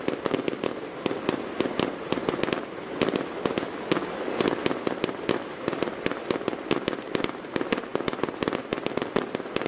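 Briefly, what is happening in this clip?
Fireworks display.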